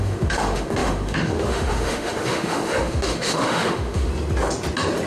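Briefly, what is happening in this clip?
Long-handled metal spoon stirring a thick tomato sauce in a metal cooking pot, scraping and clinking against the pot's sides and bottom in irregular strokes.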